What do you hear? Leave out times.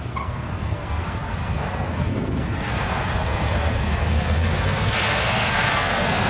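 Lockheed C-121C Super Constellation's four Wright R-3350 radial piston engines running on the ground, with wind buffeting the microphone.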